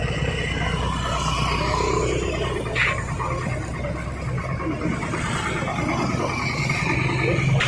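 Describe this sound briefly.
People talking over the engines of idling motorbikes and cars.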